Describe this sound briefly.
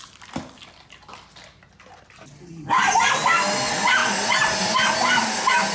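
An upright vacuum cleaner running with a steady high whine while a puppy yaps at it over and over; the vacuum cuts off suddenly.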